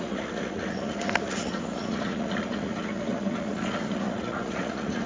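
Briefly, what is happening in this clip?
Aquarium pump humming steadily, a low, even drone with several fixed pitches.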